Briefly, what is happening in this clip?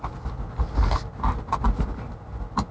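Irregular small clicks, ticks and creaks of the plastic case of an aftermarket MagSafe 1 MacBook charger being pried apart by hand at its glued seam.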